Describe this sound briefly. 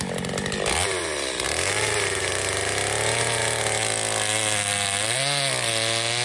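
Chainsaw running under load while cutting a large sycamore round into firewood, its engine pitch dipping and recovering several times.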